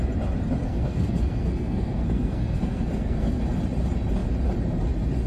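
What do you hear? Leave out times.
A freight train's cars rolling past close by, autoracks and covered hoppers: a loud, steady noise of steel wheels running on the rails.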